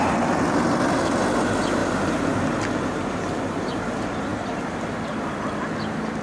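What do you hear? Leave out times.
A road vehicle passing by.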